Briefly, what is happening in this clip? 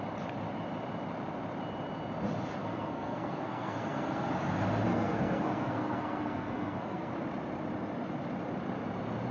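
Fire engine's diesel engine running steadily as the rig moves slowly forward.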